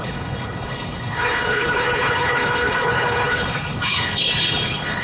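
Vehicle horn honking: one long steady blast of nearly three seconds, then a shorter, louder honk about four seconds in, over a steady rumble of traffic.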